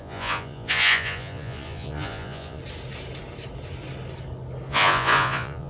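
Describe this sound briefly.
Metal clicks and clinks of bolts and tools being handled while a dual mass flywheel is fitted to the engine's crankshaft.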